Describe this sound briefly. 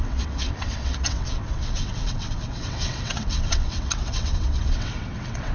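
A 14 mm spark plug socket on an extension bar turned by hand to unscrew a loosened spark plug: faint scraping and rubbing with scattered light metal clicks. A low steady hum runs underneath.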